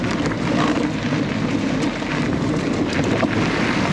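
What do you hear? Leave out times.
Riding noise from a full-suspension cross-country mountain bike on a dirt trail: a steady rush of tyres and wind on the microphone, with scattered short clicks and rattles from the bike.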